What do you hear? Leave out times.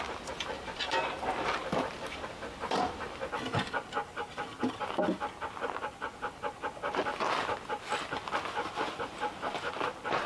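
Golden retriever panting in quick, even breaths, with a few sharp knocks.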